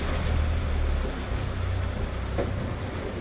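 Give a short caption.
Motorboat under way: a steady low engine drone mixed with the rush of water and wind.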